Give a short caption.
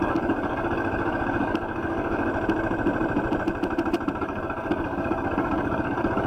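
Motorcycle engine running steadily while the bike rides along, heard from on the bike.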